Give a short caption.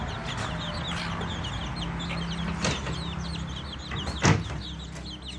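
Fowl clucking and chirping.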